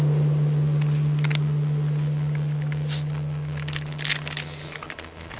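A low steady hum fades out over about five seconds, with scattered small clicks and crackles.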